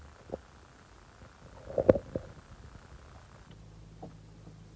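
Water gurgling and lapping against the side of a small rowboat, with a short cluster of gurgling knocks about two seconds in. A low steady hum sets in a little past halfway.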